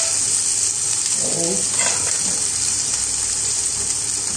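Minced garlic frying in a little oil in a pan, a steady sizzling hiss.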